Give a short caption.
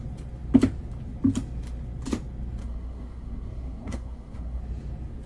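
Trading cards in rigid plastic holders being shuffled and stacked by hand.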